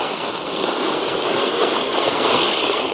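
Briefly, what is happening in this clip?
Pebbles pouring from a bag onto the ground in a steady rush.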